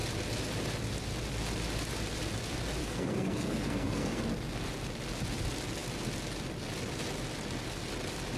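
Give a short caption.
Heavy rain pelting a moving car's windshield and roof, with tyres on the wet road, as a steady wash of noise.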